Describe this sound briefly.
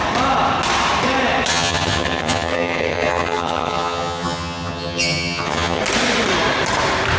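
Badminton rackets striking shuttlecocks in a multi-shuttle feeding drill.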